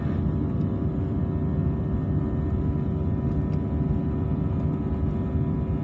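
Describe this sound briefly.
Boeing 737's turbofan engines spooling up to takeoff thrust, heard from inside the cabin.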